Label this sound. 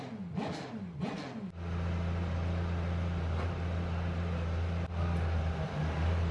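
race car engine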